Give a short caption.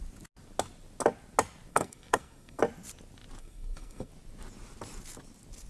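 Wood campfire crackling.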